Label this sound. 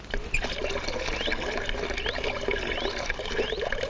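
pouring water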